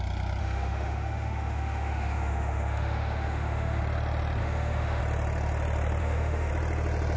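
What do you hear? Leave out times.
Fiat 480 tractor's three-cylinder diesel engine running steadily as its front blade pushes soil.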